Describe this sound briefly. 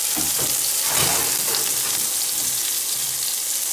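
Chopped garlic and green chili sizzling in hot oil in a wok: a steady frying hiss with occasional short scrapes and clicks of stirring.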